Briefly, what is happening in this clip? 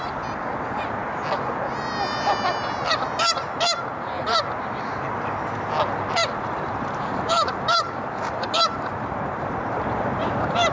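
Canada geese honking: short, sharp honks, often two or three close together, repeated at uneven intervals over a steady background hiss.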